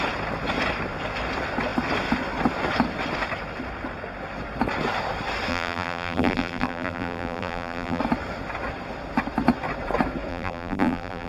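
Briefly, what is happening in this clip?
Off-road 4x4 driving along a rough, rutted lane, its engine running steadily with wind on the microphone.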